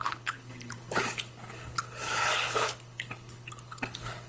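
Crunchy Hot Cheetos being chewed: a few sharp crunches in the first second and a half, then a longer, softer stretch of chewing noise.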